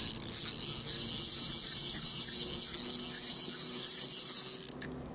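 Spinning reel cranked fast as a hooked bass is reeled in: a steady high whirring with a faint tick about three times a second from the turning handle. It stops abruptly about four and a half seconds in, followed by a few light clicks.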